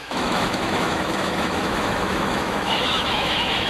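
Engine of a wheeled armoured personnel carrier running steadily at close range, a dense low rumble, with a higher hiss joining about three seconds in.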